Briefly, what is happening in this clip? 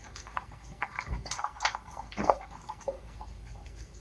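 Dog chewing dry kibble from a bowl, with irregular crunches.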